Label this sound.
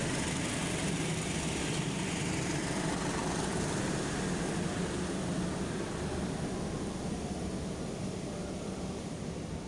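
train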